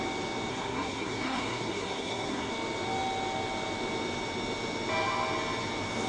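Steady hum and whine of a JR 103 series 1500 electric commuter train standing at the platform. About four and a half seconds in, a new set of steady tones joins the hum.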